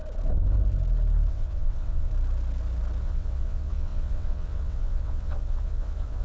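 Car engine idling steadily, with a brief surge in engine sound about half a second in before it settles.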